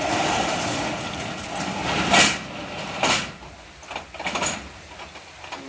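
A folding steel accordion gate dragged shut with a long metallic rattle, then two loud clanks as it closes, followed by small clicks as it is locked.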